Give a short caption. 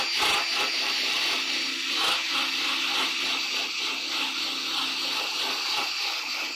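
Cordless drill spinning a wire wheel against the rusty metal rim of a clothes dryer panel, scrubbing off rust.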